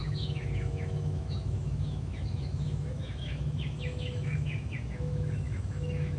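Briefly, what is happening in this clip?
Purple martins chattering in faint, rapid chirps throughout, over a low steady background rumble.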